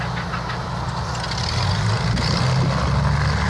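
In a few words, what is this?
aircraft engine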